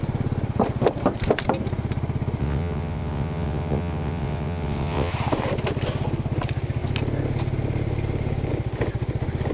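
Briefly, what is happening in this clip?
Motor scooter being ridden along a dirt and gravel road: the engine runs steadily under a heavy low rumble of wind on the microphone.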